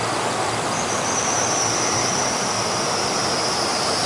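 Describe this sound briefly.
Steady outdoor night-time hiss with a faint low hum.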